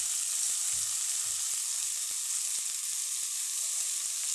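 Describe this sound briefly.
Shredded cabbage sizzling loudly in hot oil with fried onions in a steel cooking pot.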